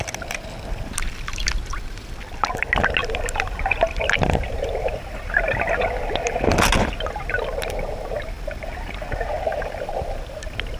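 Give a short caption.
Water gurgling and rushing past an underwater camera housing as it moves through a lake, heard muffled, with scattered clicks and a few knocks.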